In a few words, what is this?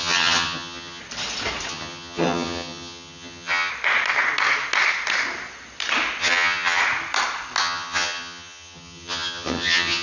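thuds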